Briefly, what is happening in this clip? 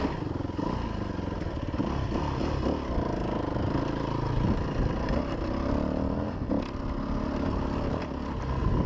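Off-road motorcycle engine running as the bike is ridden, its revs rising and falling over and over, heard close up from a camera mounted on the bike.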